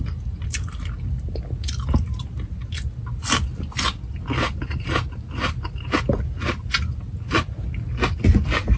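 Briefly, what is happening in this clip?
A person chewing and biting food.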